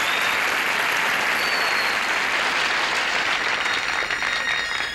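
Audience applauding, the clapping thinning out and becoming more scattered near the end.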